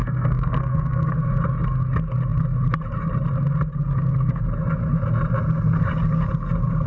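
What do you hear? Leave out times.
Small home-built electric race car driving, heard from a camera mounted on it: a steady motor and drivetrain hum with small rattles and clicks from the chassis.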